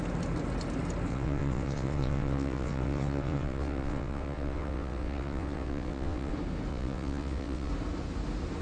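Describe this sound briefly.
Automatic tunnel car wash working over a car, heard from inside the cabin: water spraying onto the glass and rotating wash brushes scrubbing, a steady rushing noise with a low mechanical hum.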